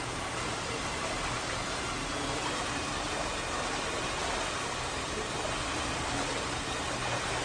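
Steady rush of water flowing along a boat ride's water channel, with a faint low hum underneath.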